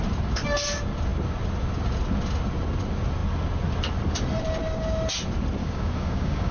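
Steady low rumble of the ChS200-09 electric locomotive running along the line. A brief pitched tone sounds about half a second in and a longer one of under a second comes about four and a half seconds in, each ending with a sharp click.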